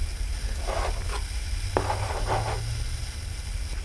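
Handling noise over a steady low hum: two short rustling scrapes, with a small click about two seconds in.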